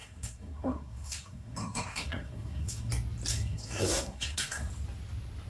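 Metal spoons clicking and scraping against ceramic bowls during a meal, with a few short ringing clinks and a louder, longer noisy sound about three and a half seconds in, over a steady low hum.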